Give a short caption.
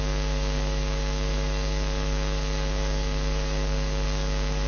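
Steady electrical mains hum: a low drone with a stack of evenly spaced higher overtones, over a faint hiss.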